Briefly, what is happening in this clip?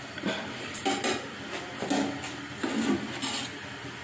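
Kitchen handling noises around a steel cooking pot: scattered light knocks and rubbing sounds.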